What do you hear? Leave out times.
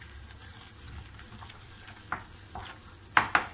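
A hand mixes thick gram-flour batter with sliced potatoes in a glass bowl: quiet stirring.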